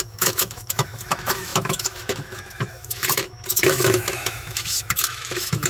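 Irregular metallic clicks, knocks and rattles as a cut-out finned evaporator coil is pulled and worked loose by hand from a refrigerator cabinet, over a steady low hum.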